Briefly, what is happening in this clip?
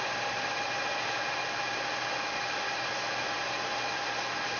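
Hwacheon HL-460 engine lathe running steadily with its spindle at about 1,000 RPM: a constant whine from the geared headstock, holding several steady tones at once.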